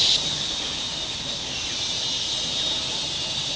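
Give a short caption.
A steady, high, hissing drone of insects in the forest.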